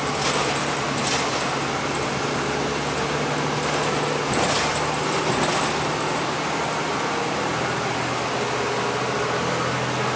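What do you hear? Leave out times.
City bus running, heard from inside the passenger cabin: a steady engine hum and road noise, with a few brief rattles.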